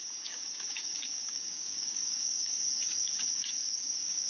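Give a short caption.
Steady, shrill chorus of insects in forest undergrowth.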